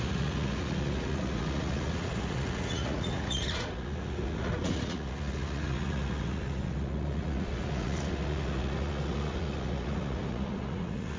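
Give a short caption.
Claas Dominator Mega 208 combine harvester's diesel engine running steadily close by, with a few sharp knocks from the header being handled.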